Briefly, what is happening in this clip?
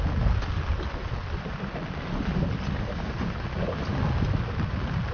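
Wind buffeting the microphone in a steady, gusting rumble, with a few scattered sharp knocks and clunks as fish are shifted about in the bottom of the boat.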